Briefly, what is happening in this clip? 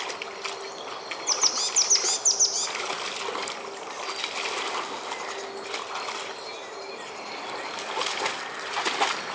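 Weimaraner splashing and wading in a shallow river as it lunges at fish, the water sloshing in uneven bursts.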